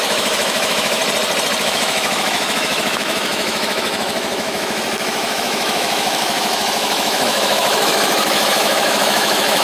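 Honda Genio's 110 cc single-cylinder scooter engine idling steadily while it warms up on a morning start, with the rear wheel turning slowly at idle. It gets a little louder near the end.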